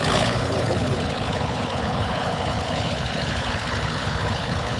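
Vintage tractor engines running as several tractors drive slowly past at close range, a steady low engine note with rapid firing pulses.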